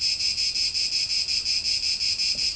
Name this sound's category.
Sound effects > Natural elements and explosions